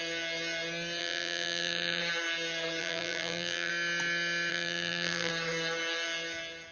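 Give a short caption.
Black & Decker Mouse electric detail sander running steadily with a high, even hum as a small cherry wood block is held against its pad.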